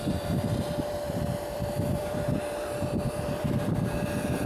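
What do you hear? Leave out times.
Radio-controlled 450-size AS350 Squirrel scale helicopter flying, with the steady high whine of its motor and rotor shifting in tone as it moves back and forth past the microphone.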